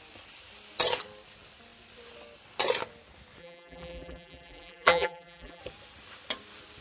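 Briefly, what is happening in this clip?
Stir-frying in a metal wok.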